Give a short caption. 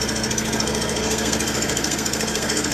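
Electric sewing machine stitching a seam through fabric.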